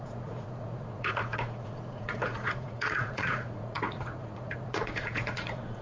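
A fork clicking and scraping against a plastic takeout container, in irregular clusters of small sharp clicks, the loudest a little past the middle.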